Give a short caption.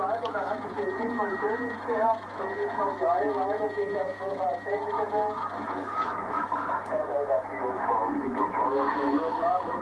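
A man's voice talking over an amateur-radio receiver's loudspeaker, sounding thin and narrow as radio voice does, over a steady low hum.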